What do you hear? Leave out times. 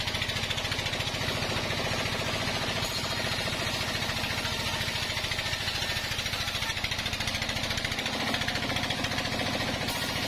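Band sawmill running steadily while its blade cuts lengthwise through a log: a constant low mechanical hum under a dense, high rasping hiss.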